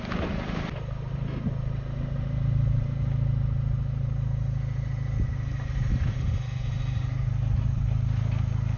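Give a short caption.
Off-road 4x4 engine running at low speed while the vehicle crawls over rough trail, with repeated knocks and thumps from the body and suspension.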